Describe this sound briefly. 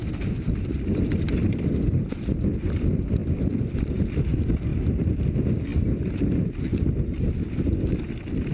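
Downhill mountain bike running fast down a rough dirt trail: a steady low rumble and rattle from tyres and frame over the ground.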